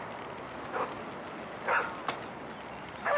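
A dog barking three times: one softer bark about half a second in, then two loud, sharp barks about a second and a half apart.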